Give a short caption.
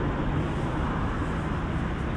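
City road traffic running past on a wet street: a steady wash of engine and tyre noise with a low rumble.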